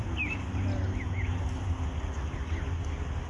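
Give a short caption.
Canada goose goslings peeping: short high chirps in scattered clusters, over a steady low background rumble.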